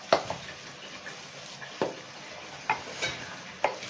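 Wooden spoon mashing and stirring a chicken and potato mixture in a stainless steel bowl, a soft scraping broken by about five sharp knocks of the spoon against the bowl at uneven intervals, the loudest about a third of a second in.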